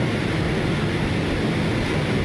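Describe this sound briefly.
Heritage passenger train running through an underground station and tunnel, heard from an open window: a loud, steady rumble of wheels on rail with rushing air.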